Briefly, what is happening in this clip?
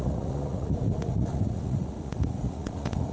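Wind rumbling on the microphone.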